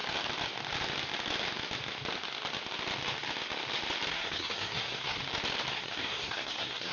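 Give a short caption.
Long strings of Chinese firecrackers going off in a dense, unbroken rapid crackle of bangs, kept up at an even loudness.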